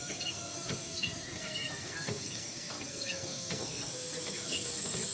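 Train running past on the track: a steady hiss with a clack every second or so as wheels cross rail joints, and a faint whine that slowly falls in pitch. The noise gets louder near the end.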